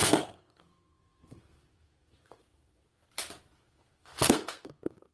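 Toy foam-dart blasters (Nerf) firing: sharp pops, one right at the start, another about three and a half seconds in, and a quick cluster of two or three around four and a half seconds in.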